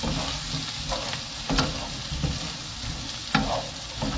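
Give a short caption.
Two wooden spatulas tossing sliced cucumber in a hot nonstick frying pan, scraping and knocking lightly against the pan, over a steady sizzle of the cucumber in sesame and perilla oil.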